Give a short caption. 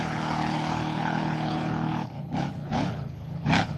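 Trophy Truck Spec off-road race trucks' engines running hard and passing, revving up and down with repeated rises and drops in pitch. The sound comes in several loud swells with quieter dips between them.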